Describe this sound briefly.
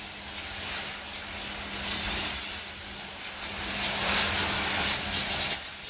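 Cars of a freight train rolling past: a steady rumble and rattle of steel wheels on the rails that swells several times as cars go by, with a hissing edge. A low steady hum runs under it for the first two-thirds.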